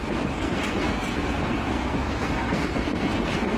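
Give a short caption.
RENFE Media Distancia electric multiple unit departing and rolling past, a steady rumble with its wheels clicking irregularly over rail joints and points.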